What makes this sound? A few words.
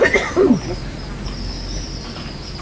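cough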